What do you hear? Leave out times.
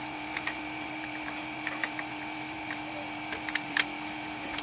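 Steady electrical hum with a few sharp, scattered clicks from an opened DVD player's disc loader and tray mechanism as the tray slides out to take a disc.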